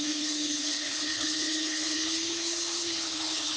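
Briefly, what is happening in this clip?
Electric needle (poker) concrete vibrator running continuously, its motor giving a steady whine whose pitch shifts slightly now and then as the vibrating needle is worked through fresh concrete to compact it.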